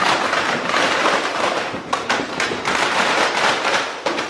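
Dozens of packaged fishing lures pouring out of a cardboard box and clattering onto a concrete floor and a person lying on it: a dense rattle of many small hits that dies away near the end.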